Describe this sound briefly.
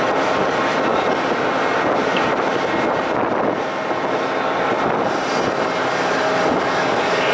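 Steady, loud drone of heavy machinery, a constant noise without strokes or rhythm.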